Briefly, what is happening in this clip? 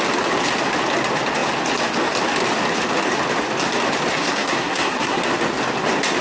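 Steady rain hiss with many pattering drops, with a Class 66 diesel locomotive (two-stroke V12) approaching in the distance on the running line.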